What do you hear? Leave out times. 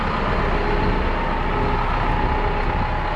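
2016 Isuzu NRR box truck's four-cylinder turbodiesel idling steadily.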